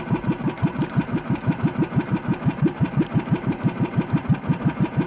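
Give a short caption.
A motorized outrigger boat's engine running steadily underway, with a fast, even pulsing beat.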